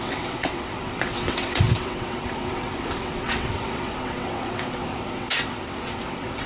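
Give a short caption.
Scattered light clicks and taps of a bicycle floor pump's hose head being handled and fitted onto the tyre valve.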